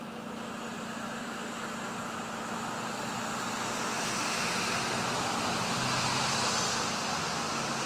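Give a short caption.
A car passing by.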